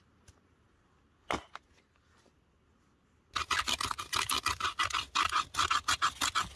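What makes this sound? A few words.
knife scraping wood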